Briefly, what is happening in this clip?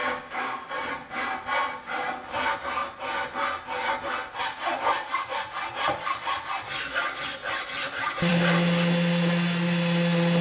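Cordless angle grinder with a wire cup brush running as it strips old paint from a cast-iron drill press table.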